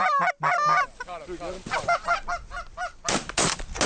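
Rapid Canada goose honks, loud in the first second and then fainter, followed near the end by a quick volley of shotgun shots.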